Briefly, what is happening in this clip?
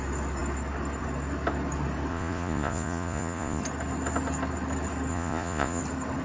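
Truck driving along a road, heard from inside the cab: a steady low engine and road rumble with scattered small rattling ticks and a high thin hiss that swells and fades.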